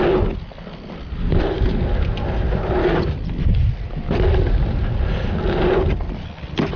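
Mountain bike tyres rolling over a line of dirt jumps, the noise swelling and fading with each jump, with a couple of sharp knocks near the end as the bike lands.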